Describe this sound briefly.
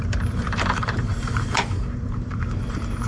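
Small clicks and rustling of speaker wire being handled and pushed through a van door's rubber wiring boot.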